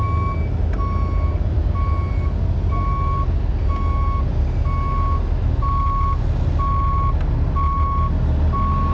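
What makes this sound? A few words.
backup alarm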